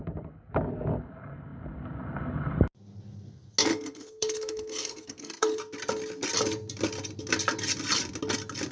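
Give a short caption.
Steel kitchen vessels clinking and knocking as they are handled.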